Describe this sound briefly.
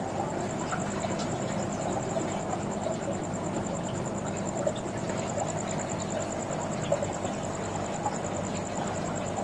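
Running aquarium: a steady hum from the air pump and filter with small bubble pops from the air stone, under a continuous high, fast-pulsing trill.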